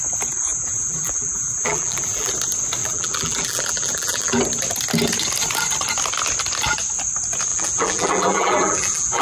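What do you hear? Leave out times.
Scattered knocks, clanks and scrapes as a pine log is worked into place on a portable sawmill's steel bed.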